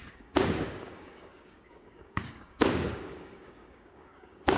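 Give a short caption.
Aerial fireworks display.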